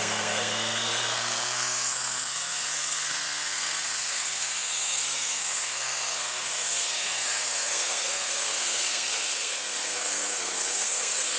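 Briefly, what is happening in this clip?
Case IH open super stock pulling tractor's engine at full power under the load of the sled.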